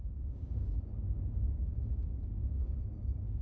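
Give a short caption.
Steady low rumble of a car's engine and tyres driving at highway speed.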